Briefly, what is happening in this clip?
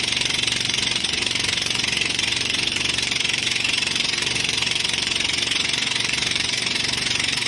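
Motorboat engine running steadily at speed while towing, under a constant hiss of wind and water.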